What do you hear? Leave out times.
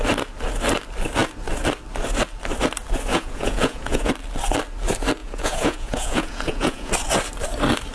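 A chunk of freezer frost bitten and chewed right at a clip-on microphone.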